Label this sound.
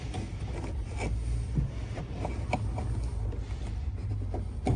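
carpet rubbing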